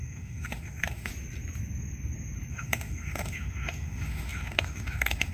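Two raccoons crunching dry kibble, a faint scatter of irregular crunches and clicks.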